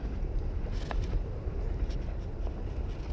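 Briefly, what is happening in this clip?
Wind buffeting the camera's microphone, a steady loud rumble.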